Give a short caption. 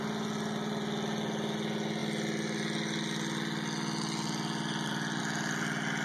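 The 1957 Studebaker fire engine's motor running steadily at a constant speed, with no revving or change throughout.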